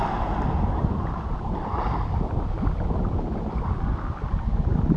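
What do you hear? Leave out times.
A person jumping feet-first into lagoon water from a pontoon.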